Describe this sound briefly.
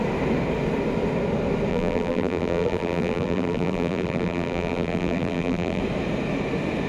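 Tokyo Metro Tozai Line subway train running through a tunnel, heard from inside the car: a steady rumble of wheels on rail with a faint whine above it.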